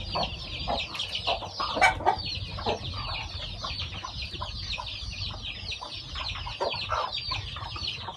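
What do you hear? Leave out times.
A brood of newly hatched chicks peeping constantly: a dense chorus of short, high cheeps, each sliding down in pitch. Now and then it is joined by a lower call from the broody hen.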